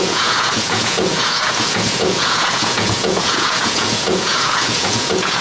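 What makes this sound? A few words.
packaging machine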